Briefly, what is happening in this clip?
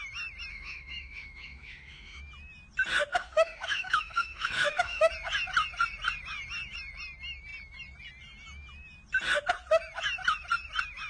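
A person giggling in high-pitched snickering laughs, in three bouts that each start with a quick burst and trail off.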